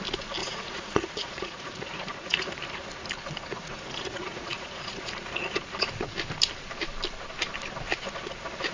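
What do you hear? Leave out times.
Close-up wet chewing and biting of a mouthful of rice and tripe eaten by hand, with many small sharp mouth clicks and smacks.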